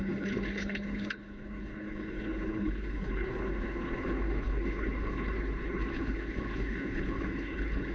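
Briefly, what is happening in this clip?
Heard inside the cabin, a 2003 Nissan 350Z's 3.5-litre V6 with a Nismo cat-back exhaust pulls hard with its pitch climbing.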